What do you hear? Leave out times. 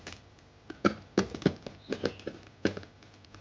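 Electric food chopper with a glass bowl: a few clicks and knocks as the motor head is set onto the bowl.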